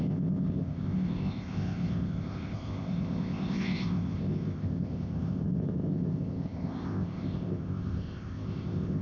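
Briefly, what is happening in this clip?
Gulfstream IV business jet's two rear-mounted Rolls-Royce Tay turbofans running at low taxi power as it rolls slowly along the taxiway: a steady low jet hum with engine whine and rushing noise over it.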